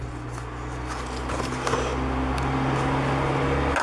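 Steady low hum that slowly grows louder, with faint ticks of handling and a short sharp clatter about four seconds in as the torn plastic blister pack and the die-cast toy car are handled.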